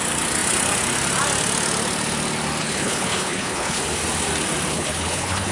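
Hino truck's diesel engine idling steadily, a low hum that grows slightly louder near the end.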